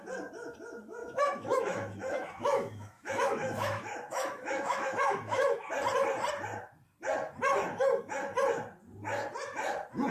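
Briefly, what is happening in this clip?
A dog barking over and over in quick runs of short barks.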